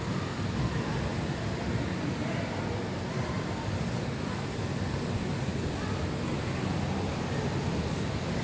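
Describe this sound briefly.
Steady din of a busy indoor play hall: echoing background chatter and children's voices over a constant wash of noise.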